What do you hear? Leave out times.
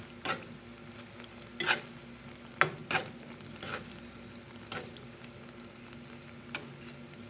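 Saba banana pieces sizzling steadily in hot oil in a metal frying pan, their sugar coating caramelizing. Irregular sharp clicks and scrapes come from a metal slotted spatula against the pan and the bananas as the pieces are turned.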